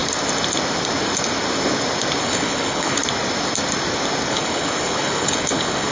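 Roborovski dwarf hamsters cracking and handling seeds: scattered, irregular small sharp clicks over a faint steady hiss, the loudest about three and a half seconds in and near the end.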